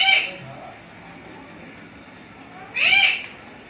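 A bird calling twice, about three seconds apart, each call a short loud note that rises and falls in pitch.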